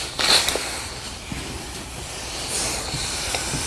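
Steam iron sliding over a cotton pillowcase on an ironing board: two brief swishes, one right at the start and one about half a second in, then a soft steady hiss.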